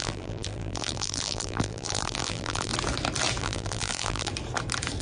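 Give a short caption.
Wrapper of a trading-card pack crinkling as it is opened, along with cards being handled: a quick, uneven run of rustles and clicks.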